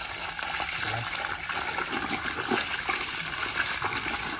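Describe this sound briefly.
Water spraying under residual line pressure out of the open end of a polyethylene water service line and splashing into the water pooled in the hole.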